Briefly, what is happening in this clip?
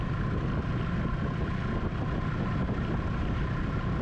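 Ski-Doo Expedition SE snowmobile running at a steady cruise, a constant engine drone with a steady high whine over it and some wind on the microphone.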